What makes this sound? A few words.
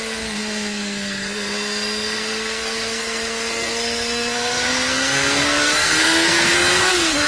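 motorcycle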